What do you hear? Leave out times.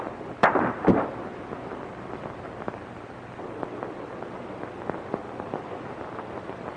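Steady hiss and crackle of a worn 1940s optical film soundtrack.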